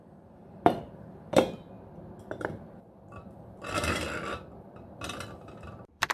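Drinking glass handled on a counter: two sharp knocks and a few light clinks as it is fitted into a pink tumbler sleeve. About four seconds in comes a scraping rub as a straw is pushed into the drink, followed by a shorter rub and two quick taps near the end.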